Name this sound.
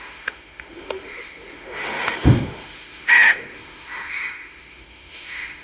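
bird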